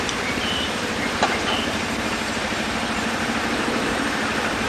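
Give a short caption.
Steady outdoor rushing noise.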